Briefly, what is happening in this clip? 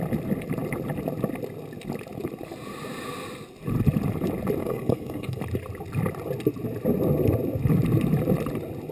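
Scuba diver breathing through a regulator, heard underwater: a short hiss on each inhale.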